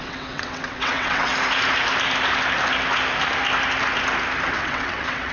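Audience applauding, starting suddenly about a second in and slowly tapering off near the end.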